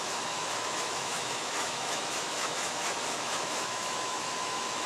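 Tanned coyote hide being worked over an upright breaking blade: a run of soft scraping strokes, about three a second, from about half a second to three and a half seconds in, over a steady background hiss. The hide is being broken (softened) so the dry-tanned skin does not go stiff.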